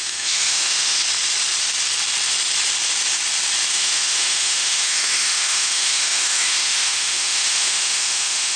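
Kangaroo loin searing in ghee butter in a hot frying pan: a steady, loud sizzle that gets suddenly louder about half a second in.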